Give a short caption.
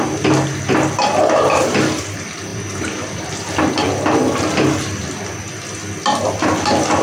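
Wooden spatula stirring raw chicken pieces through thick spice paste in an aluminium pressure cooker pot.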